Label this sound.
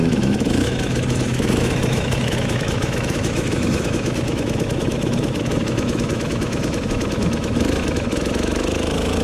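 motorcycle engine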